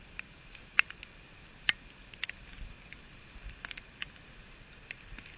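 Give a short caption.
Storm surf breaking on the beach as a steady wash, with many irregular sharp ticks of raindrops hitting the camera.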